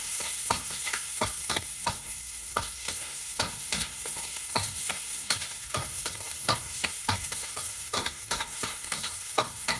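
Chopped garlic and ginger sizzling in olive oil in a stainless steel wok as they are stirred. The stirring utensil scrapes and knocks against the metal pan in quick, irregular clicks, a few a second, over a steady sizzle.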